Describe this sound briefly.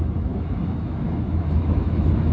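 Steady rumble of a moving commuter train heard from inside the carriage, heaviest in the low bass.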